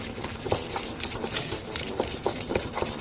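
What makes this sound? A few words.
plastic cup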